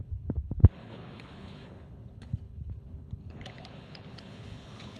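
A compressed-air blow gun hissing in two stretches, the second longer, as it blows dust and debris out of the bolt holes of a steel die plate. A few sharp knocks from handling come in the first second.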